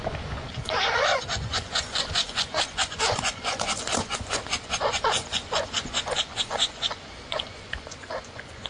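Mother cat licking her newborn kittens clean: faint, quick wet licks, about four or five a second, tailing off near the end.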